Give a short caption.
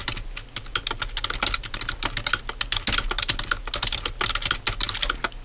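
Fast, continuous typing on a computer keyboard at about 90 words per minute: a rapid, unbroken run of key clicks with only brief breaks.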